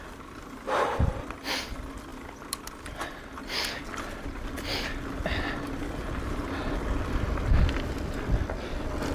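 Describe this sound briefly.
Mountain bike running downhill on a dirt trail: tyres rolling over dirt, with scattered sharp clicks and rattles from the bike and a few heavier low rumbles.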